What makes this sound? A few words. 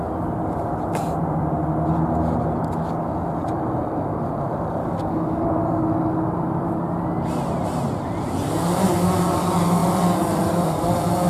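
drone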